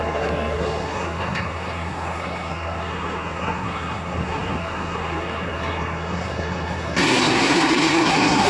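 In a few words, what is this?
tractor engine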